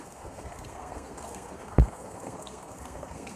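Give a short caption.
Steady rain noise on a wet street.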